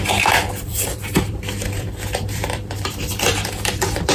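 Light rustling with a few sharp clicks and taps of cardboard and paper packaging being handled around a boxed eyeshadow palette.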